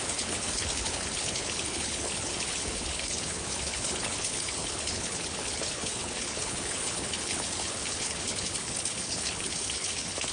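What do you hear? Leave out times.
Steady rain: an even hiss with many individual drops ticking close by.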